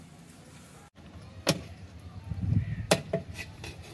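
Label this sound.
knocks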